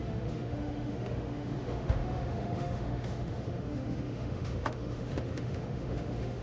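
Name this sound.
machinery hum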